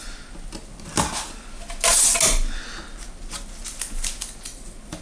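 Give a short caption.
Binding tape pulled off a heavy shop tape dispenser and torn off, with softer rasping from the unrolling tape between a few sharp clicks and taps.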